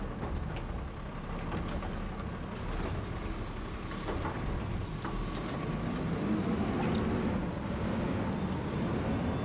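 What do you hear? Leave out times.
Garbage truck's diesel engine running and revving up and down as it moves along the street.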